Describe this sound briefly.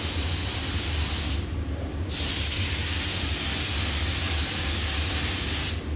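Paint spray gun spraying a light coat of silver base coat in two passes.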